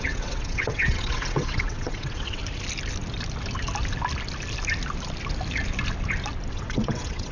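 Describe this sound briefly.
Water trickling and pouring into a basin as food is rinsed by hand, with scattered small clicks and a few sharper knocks.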